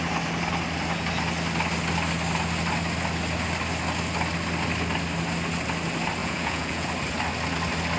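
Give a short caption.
Kubota DC-105X crawler combine harvester running steadily while harvesting rice: a continuous low engine hum with machinery noise over it.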